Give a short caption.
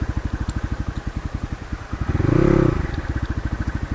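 Crossfire RM250 dirt bike's engine running at low revs as the bike rolls slowly over rough ground, with a short throttle blip.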